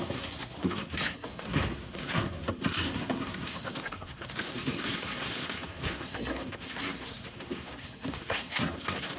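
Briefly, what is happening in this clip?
Tippler pigeons cooing in the loft, with scattered knocks and shuffles on the woodwork.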